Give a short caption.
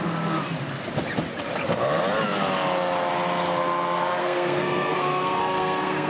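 Outboard engine of an inflatable power dinghy running hard through white-water rapids.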